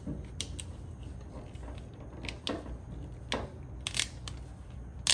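Bundled automotive wires being handled and pulled by hand: scattered short rustles and clicks of the insulation brushing together, about a dozen at uneven spacing, the loudest a brief cluster near the end.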